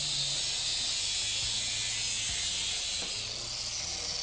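Angle grinder with a thin cut-off disc, clamped in a chop stand, cutting through square steel tube with a loud high hiss. About three seconds in the disc breaks through, the sound drops and the grinder's whine falls in pitch as the disc spins freely.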